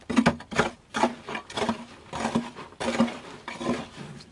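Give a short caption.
Metal blade of a long-handled digging tool chopping into packed earth.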